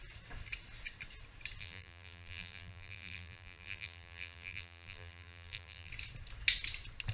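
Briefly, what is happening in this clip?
Metal carabiners and rigging hardware clinking and jangling as they are handled, in scattered sharp clinks.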